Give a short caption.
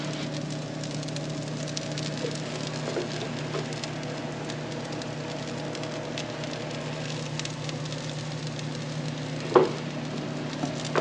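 Fish fillets on cedar planks sizzling and crackling over hot charcoal in an open grill.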